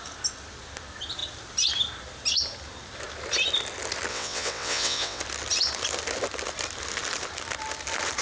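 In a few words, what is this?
canary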